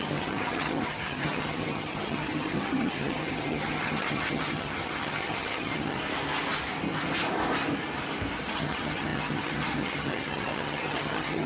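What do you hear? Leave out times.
Forced-air dog grooming dryer blowing a loud, steady rush of air through its hose and nozzle onto the dog's coat.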